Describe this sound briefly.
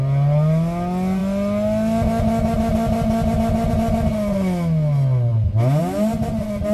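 Car engine free-revving with the car standing still: it climbs steadily from about 2000 rpm to near 7000 rpm and holds there, drops back.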